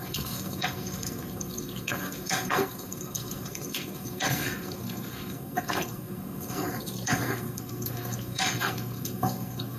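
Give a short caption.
Wooden spoon stirring a thick chicken and yogurt gravy in a large pan.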